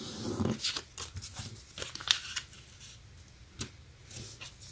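A sheet of origami paper being folded and creased by hand: faint rustling with scattered short crackles as the flaps are pressed flat, busiest in the first second and near the end.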